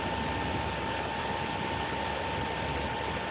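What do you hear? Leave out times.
Steady static hiss with a thin constant tone, noise on an online call's audio line while the student's voice is not coming through.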